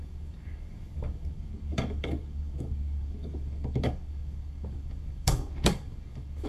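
Plastic clicks of DDR3 ECC memory modules being pressed into motherboard DIMM slots, the slot retention tabs snapping shut. There are several separate clicks, the loudest pair about five seconds in, over a low steady hum.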